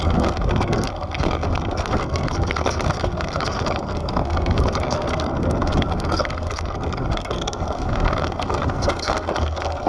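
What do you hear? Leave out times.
Devinci Wilson downhill mountain bike descending at speed over loose dirt and rock: knobby tyres rolling on the ground, with constant rattling and clattering from the bike over the bumps. A steady low wind rumble on the camera microphone underlies it.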